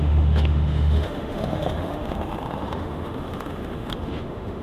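A steady low hum for about the first second, then hot water trickling from a camp pot into a stainless steel Stanley thermos, with a few small clicks.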